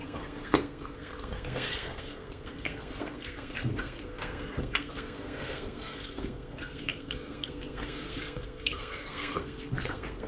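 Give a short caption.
Close-miked eating with the hands: wet chewing and lip smacking, with fingers picking through rice, fish and salad on plates, as a string of short clicks and smacks.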